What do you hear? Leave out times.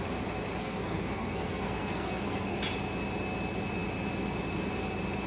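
Diesel engine of a container-handling machine running steadily.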